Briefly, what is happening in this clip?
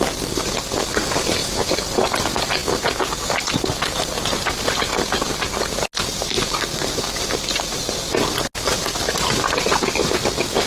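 Close-miked eating: biting into and chewing a firm grilled sausage, with crisp bites and wet mouth clicks at an uneven pace and a few louder ones in the last part.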